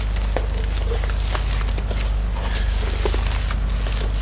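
Crinkling and rustling of a guitar amp's protective wrap as the amp is pulled out of it, with scattered small crackles over a steady low hum.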